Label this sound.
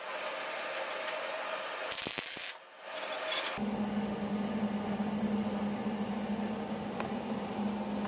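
welder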